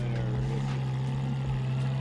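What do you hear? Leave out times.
Lamborghini Gallardo V10 engine running at low revs as the car rolls away.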